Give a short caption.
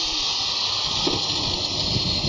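Corded angle grinder cutting through a steel bolt: a loud steady hiss of the disc grinding metal, with the motor's whine sagging under load.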